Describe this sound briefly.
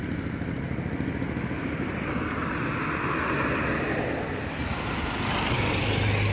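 Road traffic passing on a bridge.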